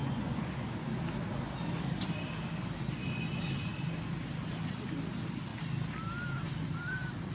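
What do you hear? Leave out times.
Steady low rumble of passing motorbikes and road traffic.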